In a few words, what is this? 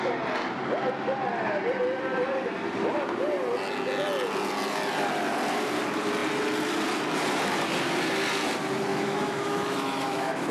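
race truck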